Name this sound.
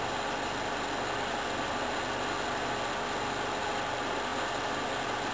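background hum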